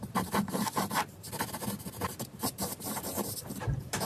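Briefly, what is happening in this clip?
Pencil sketching on paper.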